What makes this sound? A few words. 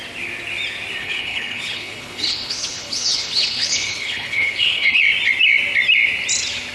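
bird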